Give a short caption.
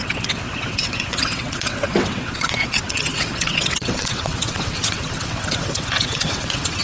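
Spoons clicking and tapping against small ceramic bowls as several people eat, in irregular light clicks.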